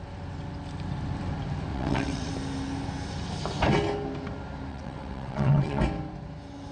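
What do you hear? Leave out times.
Liebherr 946 tracked excavator running steadily, its engine and hydraulics humming, while the steel bucket scrapes and crashes through brick rubble.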